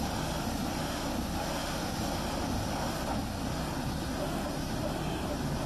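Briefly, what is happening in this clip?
Pressure washer spraying a steady jet of water against the back of a truck.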